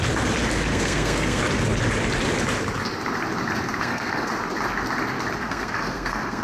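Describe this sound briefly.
The last piano chord dies away.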